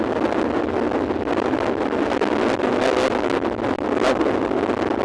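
Steady, loud wind rushing over the microphone of a helmet-mounted phone on a moving motorcycle, with brief gusts.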